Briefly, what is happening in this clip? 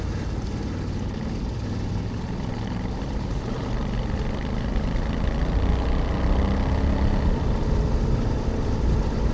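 A Honda Africa Twin's parallel-twin engine runs as the bike is ridden along, with steady road and wind noise.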